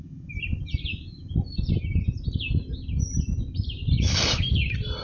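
Small birds chirping in quick, short high notes throughout, over a low rumble with a few soft knocks and a brief rustling hiss about four seconds in.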